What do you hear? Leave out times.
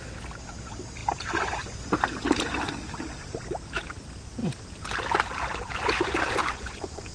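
Hands sloshing and splashing in shallow muddy water while groping for catfish, in irregular bursts with small clicks.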